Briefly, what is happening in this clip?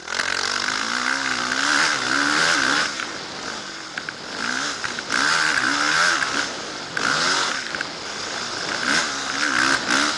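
Motocross dirt bike engine revving hard, its pitch climbing and falling with the throttle, heard from the rider's helmet camera.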